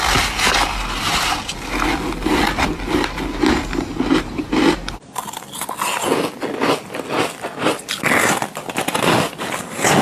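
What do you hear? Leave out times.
Crisp crunching bites into soft, snow-like white frozen ice, a rapid run of crunches and chewing.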